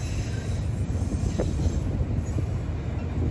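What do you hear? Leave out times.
Freight train of double-stack container well cars and autorack cars rolling past close by.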